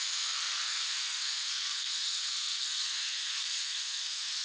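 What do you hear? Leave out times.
A dense, steady high-pitched hiss of a cicada chorus in summer trees, unbroken throughout.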